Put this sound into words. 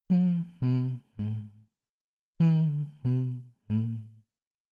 Sound effects > Human sounds and actions
Me, just buzzing around.
buzzing, just, Me